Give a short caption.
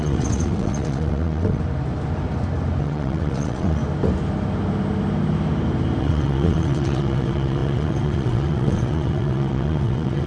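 Steady hum of a 2017 New Flyer XDE40 diesel-electric hybrid bus driving, heard from inside, with road noise.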